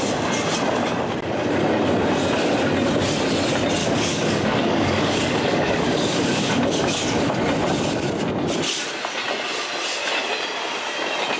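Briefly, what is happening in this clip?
Double-stack intermodal container cars rolling past with a steady rumble and the clickety-clack of wheels over the rails.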